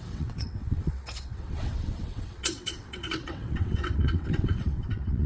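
Light metal clicks and clinks, a few scattered taps, as a muffler and its clamp are pushed and worked onto a garden tractor engine's exhaust pipe by hand, over a low rumble.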